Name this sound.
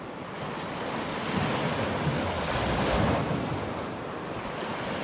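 sea waves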